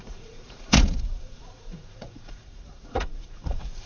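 Rear seat of a 2005 Honda CR-V being folded and tipped forward: a loud clunk about a second in, then two lighter knocks a little after three seconds as the seat moves on its hinges and latches.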